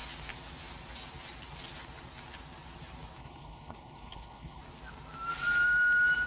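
Film soundtrack with a steady hiss and a thin, high, insect-like drone. Near the end, a loud, held, whistle-like note with overtones comes in and stays at one pitch.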